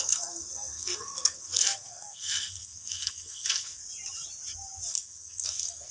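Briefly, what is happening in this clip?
A hand blade chopping and splitting thin bamboo strips against a wooden plank.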